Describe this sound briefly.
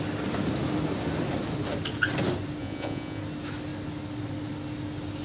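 Metro train door-closing warning.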